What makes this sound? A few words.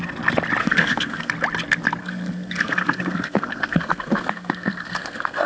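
water splashing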